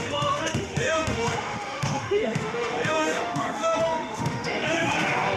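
Basketballs bouncing on a hardwood gym floor, with one sharp bounce standing out about three and a half seconds in, among voices talking and calling out.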